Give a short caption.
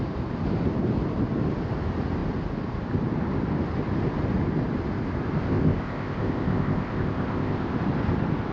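Steady rushing wind on the microphone, mixed with tyre roar from a vehicle driving at road speed on a concrete road.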